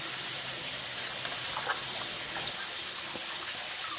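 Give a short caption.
Water running steadily from a tap into a sink or pot, with a knock now and then from something being handled in it.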